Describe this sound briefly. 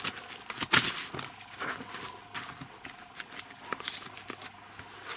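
Rustling, crackling and scattered knocks from a camera being handled and moved about.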